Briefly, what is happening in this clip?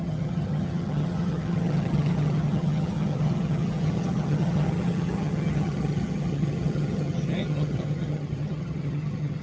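A field of quarter midget race cars with small single-cylinder Honda engines running around a short oval. It is a dense, steady engine drone that swells and eases as the pack passes through the turn.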